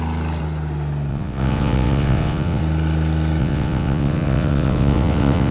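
Diesel tractor engines pulling hard against each other on a tow strap, the nearest a John Deere. Their note dips about one and a half seconds in, then rises and holds at higher revs under load.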